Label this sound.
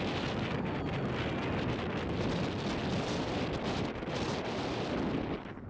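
wind noise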